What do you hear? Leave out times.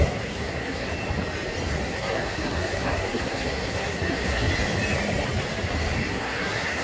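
Intermodal freight train of truck trailers on flatcars passing close at speed: a steady rumble of wheels on rail with scattered clacks over the rail joints and a faint, steady high wheel squeal.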